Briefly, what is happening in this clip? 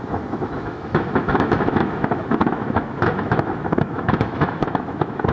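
Aerial display fireworks shells bursting in a dense, continuous barrage of bangs and crackling, with no break.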